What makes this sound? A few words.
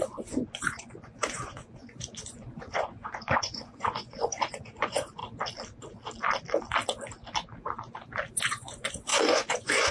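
chewing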